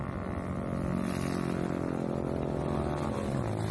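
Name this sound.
engine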